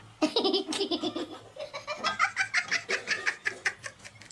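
A person laughing in a long run of quick pulses, some low and some higher-pitched.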